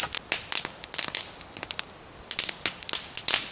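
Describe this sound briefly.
Wood fire crackling, with irregular sharp pops and snaps.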